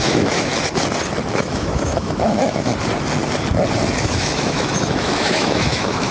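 Wind buffeting the microphone, mixed with the rustle and crinkle of a nylon stuff sack as folded camping gear is pushed into it.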